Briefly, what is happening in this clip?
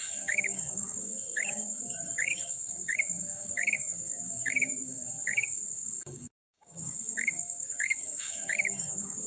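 Female common quail calling.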